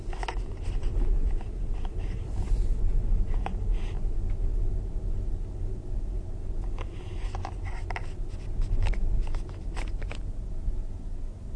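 Low, steady rumble of tyre and road noise inside a Tesla Model S cabin on the move, with no engine note. Scattered small clicks and knocks come through it.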